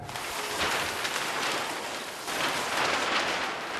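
A large sheet of drawing paper rustling and crackling as it is handled.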